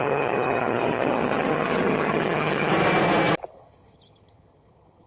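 Twin-engine jet airliner climbing out overhead: loud engine noise with a thin high whine that sinks slightly in pitch. It cuts off suddenly a little under three and a half seconds in, leaving only faint background.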